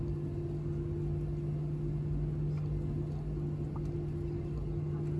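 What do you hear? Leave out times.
Cabin noise of a Boeing 737-700 with its CFM56-7B jet engines running: a steady drone with a low hum over a constant rumble.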